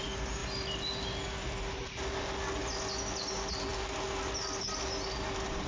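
Bhatura dough deep-frying in hot oil: a steady sizzle and bubbling, with a low steady hum under it and short bird chirps in the background.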